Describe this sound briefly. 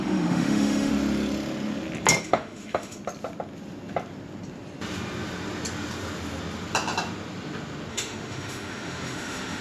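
A cleaver chopping vegetables on a plastic cutting board.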